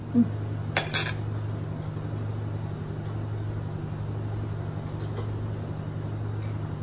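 Metal fork and spoon clinking against dishes, two sharp clinks about half a second in, followed by a few faint ticks over a steady low hum.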